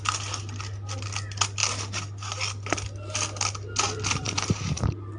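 Steel scissors snipping through aluminium foil: a run of irregular crisp snips with the foil crinkling, and a couple of low thuds near the end.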